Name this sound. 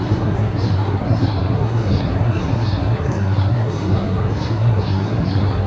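bird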